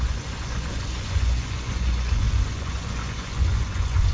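Fish fillets frying in a pan on a portable gas stove: a steady sizzle over a fluctuating low rumble.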